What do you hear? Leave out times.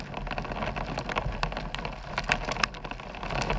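Hail and rain pelting a vehicle's roof and windshield, heard from inside the car: irregular sharp ticks over a steady hiss of rain, with a low hum underneath.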